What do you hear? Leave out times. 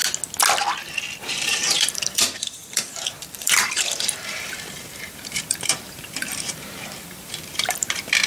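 A Tech Deck fingerboard slapping and splashing in shallow water in a porcelain sink.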